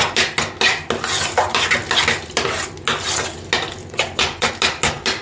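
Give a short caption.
Metal spoon scraping and knocking against a stainless steel pot while stirring thick cooked red lentils to work in butter and spices.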